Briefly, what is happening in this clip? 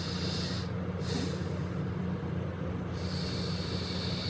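Alternate-nostril breathing: slow, faint breaths drawn in and let out through one nostril while the other is held shut. There are several breaths with short pauses between them.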